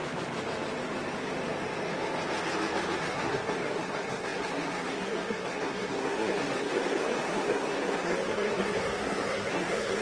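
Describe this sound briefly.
Electric carpet scrubbing machine running steadily, its motor-driven brushes working through thick shampoo foam on a wool rug, the sound swelling and easing slightly as it is pushed back and forth.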